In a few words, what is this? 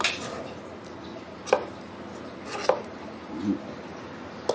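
spoon and bowl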